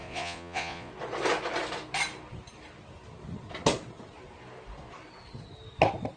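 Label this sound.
ice cubes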